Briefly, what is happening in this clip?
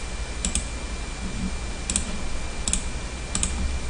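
Sharp clicks from operating a computer, about ten of them at irregular intervals, over a faint steady high-pitched whine.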